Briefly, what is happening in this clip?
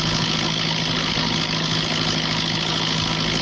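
Kubota V2203 four-cylinder diesel engine idling steadily.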